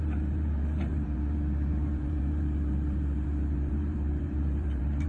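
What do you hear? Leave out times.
Caterpillar 308C mini excavator's diesel engine running steadily with a low rumble and a constant hum while the boom and bucket are worked.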